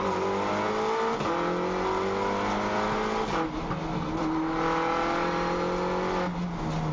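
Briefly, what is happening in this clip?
Race car engine heard from inside the cockpit under hard acceleration on a hillclimb run. Its note climbs repeatedly and drops back at each gear change.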